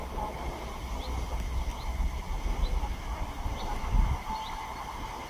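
A songbird calling in short, high, rising chirps repeated every second or so, over a low, uneven rumble.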